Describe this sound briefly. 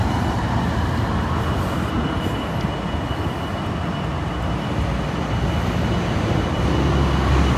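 GBRF Class 66 diesel locomotive's two-stroke V12 engine idling with a steady low hum.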